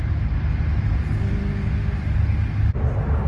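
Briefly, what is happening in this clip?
Outdoor city background: a steady low rumble of distant traffic under a faint even hiss.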